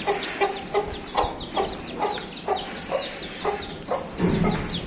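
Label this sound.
chicken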